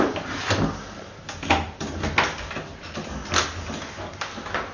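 Metal letterbox tool (UltiMATE LetterBOX tool) being moved through a door's letterbox, giving irregular knocks, clicks and rattles as it shifts against the letterbox and door, about seven in all.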